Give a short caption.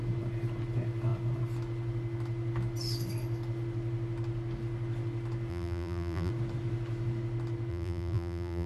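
Scattered clicks of a computer mouse and keyboard over a steady low electrical hum.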